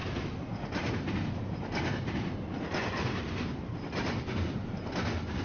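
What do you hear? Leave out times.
Intermodal freight train rolling past, its double-stack well cars and trailer flatcars going by steadily with the wheels knocking over the rail joints in a fast, uneven stream of clicks over a constant rumble.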